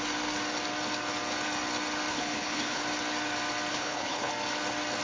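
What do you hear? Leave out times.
Countertop blender motor running at speed, grinding dried juice pulp into a powder in its glass jar.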